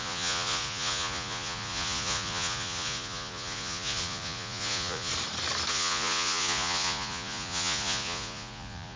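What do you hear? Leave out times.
A wire shopping cart rolling over rough asphalt, its wheels and basket rattling in a dense, gritty clatter.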